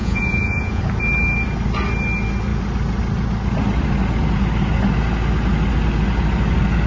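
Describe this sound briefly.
Diesel engine of a 2010 Gallmac WMW115 wheeled excavator running steadily as the machine is worked.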